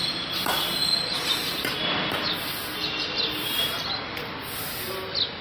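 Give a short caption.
About a dozen sharp, irregularly spaced knocks of a curved blade chopping fish on a wooden block, with birds chirping faintly.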